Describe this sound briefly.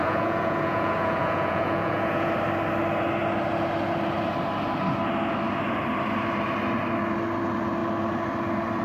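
Shantui motor grader's diesel engine running at a steady speed close by as it grades a dirt road, a loud drone holding one pitch.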